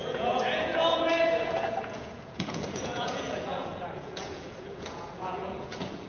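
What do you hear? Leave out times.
Floorball play in an echoing sports hall: a steady run of sharp clacks and knocks from plastic sticks and the hollow plastic ball.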